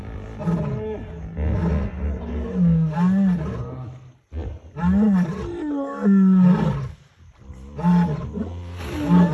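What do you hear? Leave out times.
Lions roaring and hippos calling back in a calling contest: repeated bouts of deep calls with short pauses between them.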